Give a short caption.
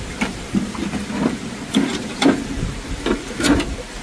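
Hands handling a BMW X5 E70 headlight assembly whose plastic lens has been cut free: scattered plastic clicks and taps with light rustling.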